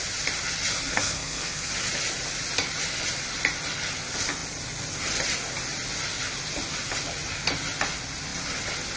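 Onion, ginger-garlic and red chilli masala frying in oil in a pressure cooker: a steady sizzle, stirred with a wooden spatula that gives occasional sharp scrapes and taps against the pan. The masala is being fried until the oil separates.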